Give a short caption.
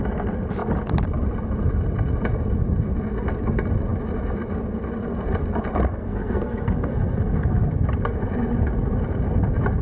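Bicycle ride heard from a handlebar-mounted camera: steady wind buffeting on the microphone over road rumble from the tyres, with small rattling ticks from the mount.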